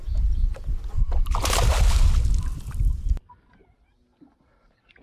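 Water sloshing against the hull of a bass boat under a loud, gusty low rumble of noise. It cuts off suddenly about three seconds in, leaving only faint sound.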